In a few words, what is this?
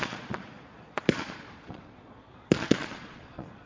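fireworks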